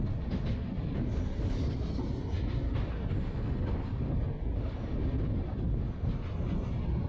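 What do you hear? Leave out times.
Rajdhani Express coach running at speed, its wheels rumbling and clattering on the rails, as it passes close alongside a goods train of flat wagons loaded with rails on the next track. The sound is loud and steady, with irregular clicks and knocks through it.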